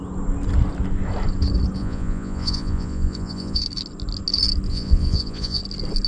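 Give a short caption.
Insects chirping in riverside vegetation.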